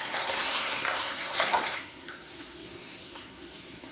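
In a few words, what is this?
water tap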